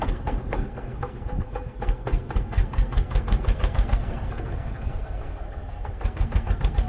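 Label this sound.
tractor engine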